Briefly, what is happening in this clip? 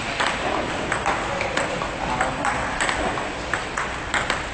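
Table-tennis ball being hit back and forth in a practice rally: a steady run of short, sharp clicks as the ball strikes the paddles and bounces on the table.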